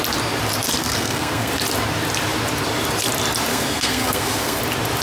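Chicken cubes in a yoghurt and spice marinade being stirred with a plastic spoon in a glass bowl: faint wet squelching with scattered light clicks of the spoon against the glass, one sharper click about four seconds in, over a low steady hum.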